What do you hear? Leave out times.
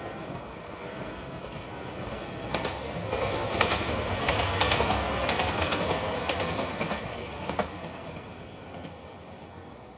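JR Shikoku 2700 series diesel limited express train passing.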